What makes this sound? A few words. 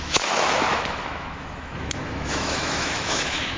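firecracker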